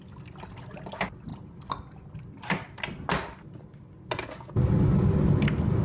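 Water poured from a mug into the reservoir of a Keurig single-serve coffee maker, with several sharp clicks and knocks of the lid and mug being handled. About four and a half seconds in, a steady low hum starts up.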